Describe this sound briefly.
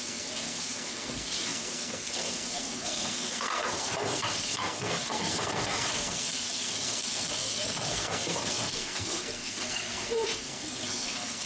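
Dishes being washed by hand in a kitchen sink: steady running tap water with dishes and utensils clattering in several bursts.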